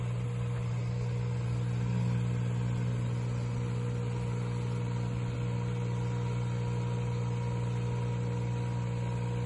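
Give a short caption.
Teupen Leo 22T tracked spider lift's engine and hydraulic pump running steadily with a steady whine as the boom is lowered and retracted.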